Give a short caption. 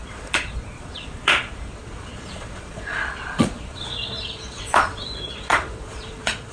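Football being kicked and bouncing: about seven sharp thuds at irregular intervals. Birds chirp faintly in the background.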